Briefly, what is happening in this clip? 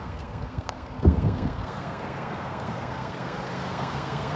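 Wind rumbling on the phone's microphone and the rolling noise of the filmer moving along a paved path.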